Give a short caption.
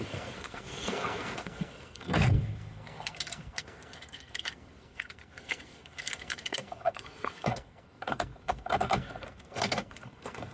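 Isuzu Panther diesel engine on a long starting attempt: the starter turns it over.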